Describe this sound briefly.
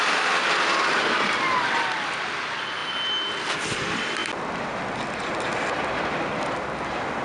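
Street traffic on slushy roads, with a compact tractor pushing snow with its front plow blade as it passes close.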